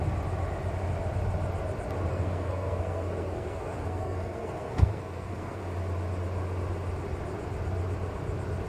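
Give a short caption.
Steady low drone of a running engine.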